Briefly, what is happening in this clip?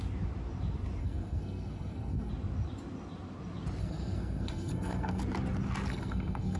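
Plastic packaging of a self-heating meal pack crinkling as it is handled, in two bursts of rustling.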